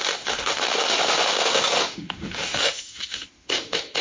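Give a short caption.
Close-up handling of a Smarties cardboard tube, opened and its sugar-shelled chocolates rattled and poured out onto a wooden board. Long bouts of dense, rapid rattling and crackling, with short pauses between.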